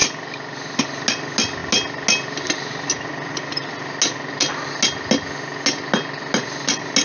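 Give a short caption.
Hand hammer striking a pair of forged tongs on a steel anvil.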